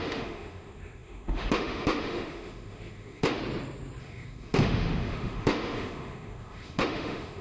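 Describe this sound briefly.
Aerial fireworks bursting one after another.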